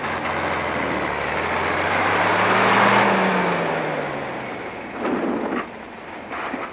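John Deere 4020 diesel tractor driving past on gravel: the engine note swells to its loudest about two and a half seconds in, then fades as the tractor moves away, its pitch dropping a little as it passes.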